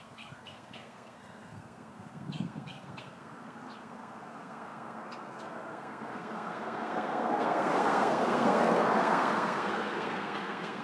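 Birds call a few times, with a brief low thump about two seconds in. Then the rushing noise of a passing vehicle swells to a peak near the end and eases off.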